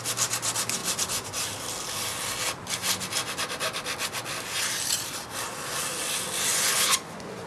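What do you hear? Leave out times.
Steel burnisher rubbed in repeated strokes along the edge of a scraper cut from an old Japanese saw blade, turning a hook on the edge.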